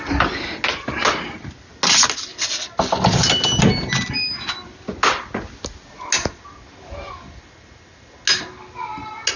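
Scattered handling knocks, clicks and rustles as the refrigerator's power cord is plugged back in, with the sharpest click near the end.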